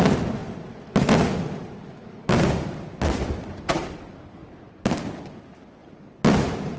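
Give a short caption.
Daytime fireworks.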